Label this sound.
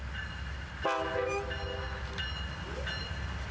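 train horn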